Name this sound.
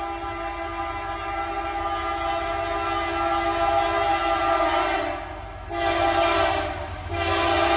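freight train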